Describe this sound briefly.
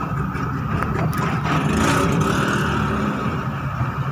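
Steady engine and road noise of a moving car, heard from inside its cabin.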